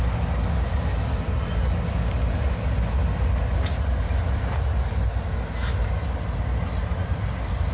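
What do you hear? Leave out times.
Diesel-hauled freight train passing: a steady low rumble of locomotive engine and wheels on rail.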